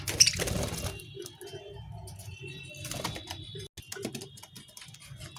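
Caged budgerigars chattering: a dense run of quick clicks and short high chirps, with a louder burst about half a second in.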